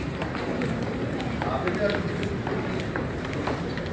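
Low background of faint, indistinct voices with a few small clicks and taps.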